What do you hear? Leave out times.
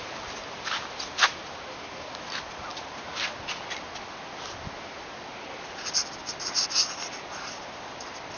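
A puppy's claws clicking and tapping irregularly on stone paving slabs as it walks about.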